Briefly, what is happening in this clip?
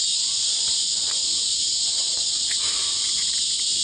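Cicada droning: a steady, unbroken high-pitched buzz, with a few faint knocks from handling the fishing gear.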